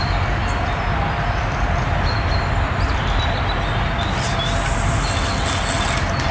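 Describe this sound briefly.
Steady outdoor background noise: an even rushing hiss over a low rumble.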